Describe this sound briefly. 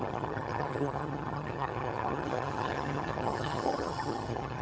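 Underwater sound through a GoPro's waterproof housing resting on the sea bed: a steady muffled rushing.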